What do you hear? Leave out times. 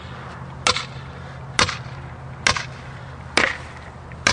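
A hammer striking steel splitting wedges in a maple log.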